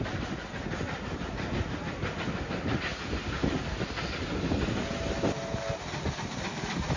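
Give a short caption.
A steam-hauled passenger train running, heard from a carriage window: steady rail and wheel noise with a rapid rhythmic beat.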